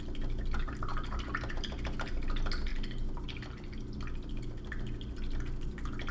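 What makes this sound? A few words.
brush rinsing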